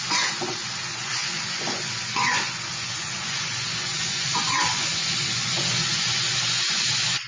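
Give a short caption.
Eggplant rounds and chili spice paste sizzling in a metal wok.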